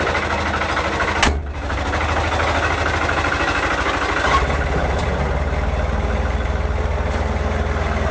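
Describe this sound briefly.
Tractor engine running steadily while it packs down deep snow, a low engine drone.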